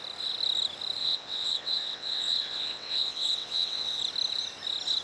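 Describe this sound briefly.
Crickets chirping: a high, steady, rapidly pulsing chorus.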